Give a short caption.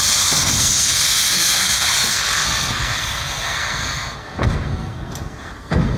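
Small Baldwin steam switcher locomotive blowing steam from its open cylinder cocks.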